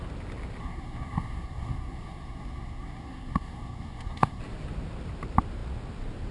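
Four short, sharp knocks on the plastic kayak that carries the camera, over a faint steady hiss. The loudest knock comes a little past the middle.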